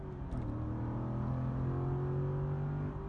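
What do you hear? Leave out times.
C7 Corvette Stingray Z51's 6.2-litre LT1 V8 accelerating hard.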